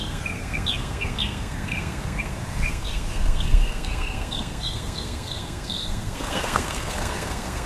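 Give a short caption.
A bird gives a quick run of short, repeated chirps over a low wind rumble on the microphone.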